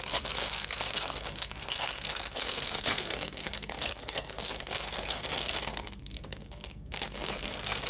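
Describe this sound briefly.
Clear plastic packaging crinkling as the glitter jars are unwrapped.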